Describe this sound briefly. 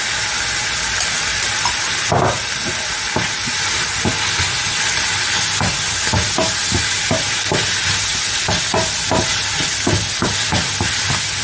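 Mushrooms, parsnip and onion sizzling in oil in a frying pan as a wooden spatula stirs them.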